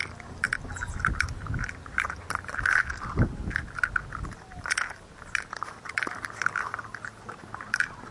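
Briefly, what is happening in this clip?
A yellow Labrador nosing among plastic cups and crunching treats.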